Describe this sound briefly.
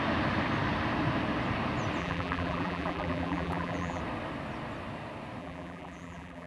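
Boeing 737-800 jet engines and rollout noise as the airliner rolls down the runway just after touchdown, the sound fading steadily as it moves away.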